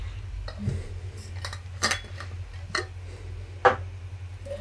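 A few faint, separate clicks, about one a second, from operating a computer, over near-silent room tone with a low steady hum.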